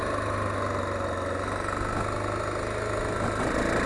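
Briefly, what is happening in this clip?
1987 Honda XL600R's 589cc single-cylinder engine running steadily as the bike is ridden off-road, with a few short thumps along the way.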